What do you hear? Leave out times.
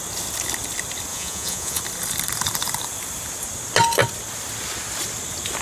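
Dark chloroauric acid solution trickling faintly from a glass laboratory beaker into a filter funnel.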